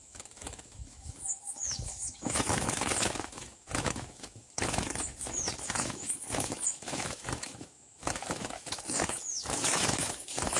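A trapped female curió (chestnut-bellied seed finch) fluttering its wings against the bars of a wooden trap cage in three bouts, with quieter pauses between them. A few short, high, downward-sweeping calls are heard between the bouts.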